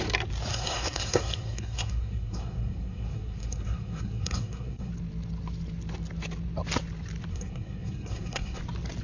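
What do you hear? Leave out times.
Hands handling a large RC truck's plastic body and chassis: scattered clicks, taps and light rustling.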